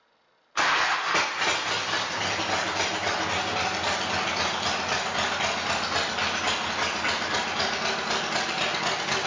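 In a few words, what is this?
motorcycle engine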